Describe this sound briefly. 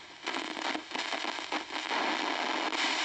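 Sokol 308 transistor radio's speaker hissing with FM interstation static while being tuned.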